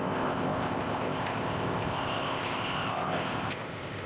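Steady outdoor street noise of road traffic, dropping off abruptly near the end.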